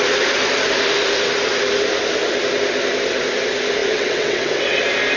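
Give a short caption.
Model train running on the track.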